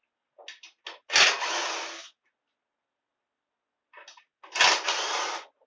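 A power tool runs in two bursts of about a second each, each starting with a sharp crack, with a few light clicks just before each burst.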